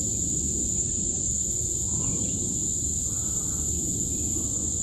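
A steady, high-pitched insect chorus droning evenly without a break, over a low rumble of background noise.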